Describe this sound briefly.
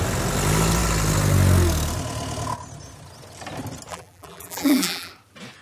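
A small truck's engine running as it drives past, its note rising and falling.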